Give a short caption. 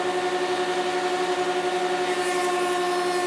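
Benchtop thickness planer running with a steady motor whine.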